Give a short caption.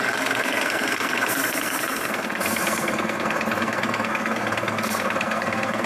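Metal lathe running, with a boring tool cutting inside a small metal part held in a four-jaw chuck.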